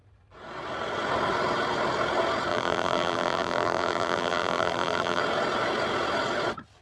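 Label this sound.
gas torch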